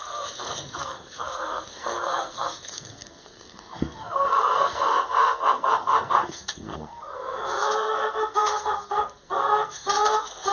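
Farm animal calls: two long runs of rapid, pulsing calls, the first starting about three and a half seconds in and the second from about seven and a half seconds in, with faint straw rustling.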